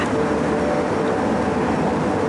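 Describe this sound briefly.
Shetland sheepdog whimpering faintly over a steady background hiss.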